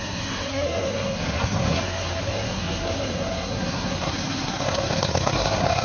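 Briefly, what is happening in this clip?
Hightop HT430 mini tracked skid steer loader's engine running steadily, its pitch dipping briefly several times as the loader arm and tracks are worked.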